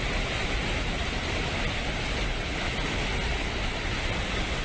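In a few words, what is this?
dam spillway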